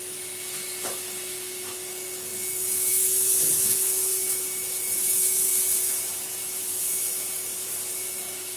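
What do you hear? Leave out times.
Numatic Henry cylinder vacuum cleaner running steadily with a constant motor whine while its floor tool is pushed back and forth over carpet, sucking up clumps of dirt and fluff in repeated swells of hissing.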